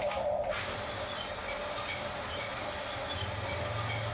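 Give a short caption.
Electric drive motors and gearboxes of a Huina 1569 RC toy bulldozer whirring in short bursts as it is nudged back and forth on its tracks.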